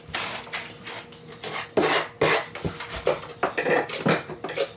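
Steel trowel scraping thinset mortar across a plywood subfloor, its flat side keying the mortar in with short, irregular strokes. Faint, with the strongest strokes a little over one and a half seconds in.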